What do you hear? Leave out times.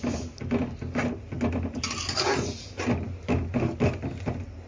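A perforated metal spoon scraping and knocking irregularly against a metal kadai as a thick masala is stirred and fried with freshly added dry spices.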